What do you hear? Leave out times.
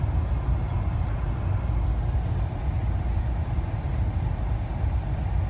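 Steady, low cabin rumble inside a McDonnell Douglas MD-88 airliner descending on approach to land, from its rear-mounted Pratt & Whitney JT8D turbofans and the air rushing past the fuselage.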